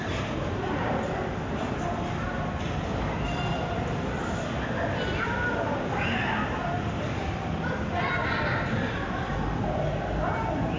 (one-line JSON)
{"title": "Michael-Bohnen-Ring, Neukölln, Berlin - residential area ambience", "date": "2012-08-23 20:05:00", "description": "High-Deck, multi cultural residential area from the 70/80s, pedestrian areas are above street levels, ambience on a late summer evening.\n(SD702, Audio Technica BP4025)", "latitude": "52.47", "longitude": "13.48", "altitude": "36", "timezone": "Europe/Berlin"}